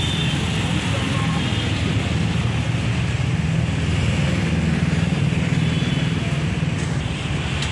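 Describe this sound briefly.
Steady street traffic noise: a continuous low engine rumble from vehicles on the road, with no break.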